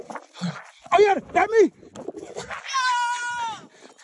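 A person's voice without words: two short shouts, then a long high-pitched squeal held for about a second near the end, dropping in pitch as it stops.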